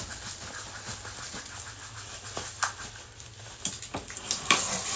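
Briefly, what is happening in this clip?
Scattered light knocks and clicks of things being handled over a low steady hum.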